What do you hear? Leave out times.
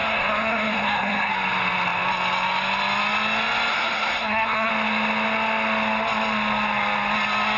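Sport motorcycle engine heard onboard at racing speed, its pitch rising as the rider accelerates and falling as he eases off into corners, over steady wind noise.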